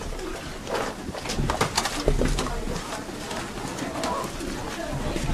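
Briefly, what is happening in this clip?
A class of students getting up and leaving a classroom: chairs and desks knocking and scraping, footsteps and bags shuffling, with indistinct chatter.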